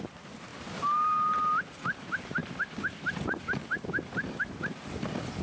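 A person whistling: one long, steady note, then a quick run of about a dozen short rising chirps, about four a second. Under it are the irregular knocks and rattles of a dog sled running on a snowy trail.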